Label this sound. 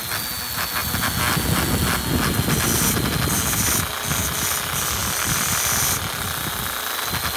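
rotary tool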